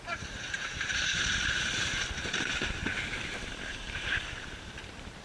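Snowboards sliding and scraping over packed snow as a group of riders passes close by, swelling for about two seconds and then fading, with one sharp click near the middle.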